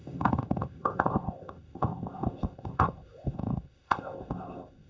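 Indistinct speech from someone talking off-microphone, over a steady low hum, with one sharp click about four seconds in.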